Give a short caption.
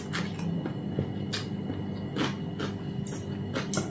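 Metal spoon and fork clinking and scraping against a plate during a meal.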